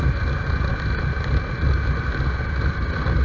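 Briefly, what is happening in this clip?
Motorcycle engine running as the bike rides along, with wind rushing over the microphone.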